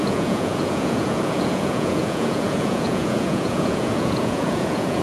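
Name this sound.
insect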